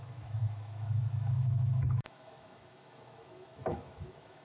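Low steady hum that stops suddenly with a click about two seconds in. A single short knock follows near the end.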